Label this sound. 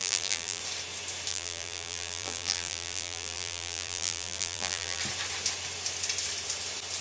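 crackling noise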